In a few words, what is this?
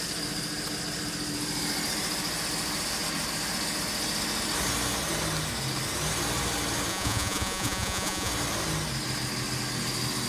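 jet ski engine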